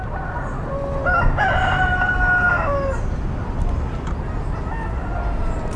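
A rooster crowing: one long crow of about two seconds, high and held in the middle and lower at the start and end, over a steady low background rumble, with a fainter call after it.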